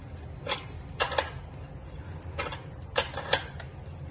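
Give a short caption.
Metal tool clicks and clinks as a wrench is fitted to and worked on a tool threaded into an exercise bike's crank arm.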